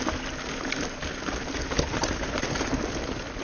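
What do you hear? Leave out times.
Commencal Meta Power electric mountain bike riding a rough dirt trail: tyres rumbling over dirt and rocks, with scattered clicks and rattles from the bike and wind buffeting the microphone.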